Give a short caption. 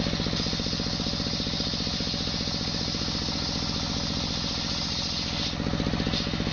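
Stationary single-cylinder diesel engine running steadily and belt-driving a circular saw blade.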